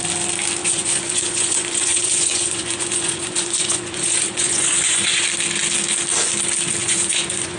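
Indomie seasoning sachets crinkling as they are torn open and squeezed out over bowls of noodles, with many small rustling crackles, busiest about four and a half to five and a half seconds in. A faint steady hum runs underneath.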